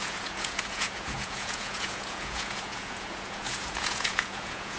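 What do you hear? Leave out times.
Paper yarn crackling and rustling in faint, irregular little clicks as it is drawn through the stitches with a large crochet hook while single crochet is worked.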